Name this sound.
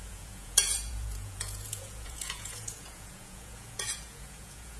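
spoon and pan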